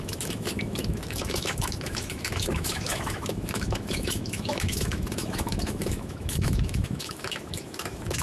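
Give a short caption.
Water splashing and dripping at the side of a small wooden boat as a handline is jigged and hauled, with a few dull knocks.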